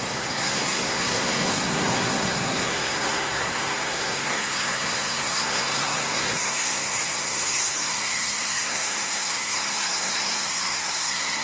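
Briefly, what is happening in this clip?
F/A-18 Super Hornet jet engines running on a carrier flight deck.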